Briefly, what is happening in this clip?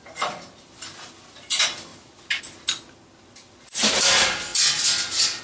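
Cockatoo playing on a hanging toy of wood, cardboard and plastic beads: scattered sharp clicks and clacks as it works the toy.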